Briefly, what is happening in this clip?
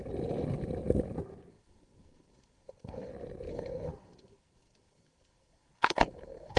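A diver breathing through a snorkel, heard through an underwater camera housing.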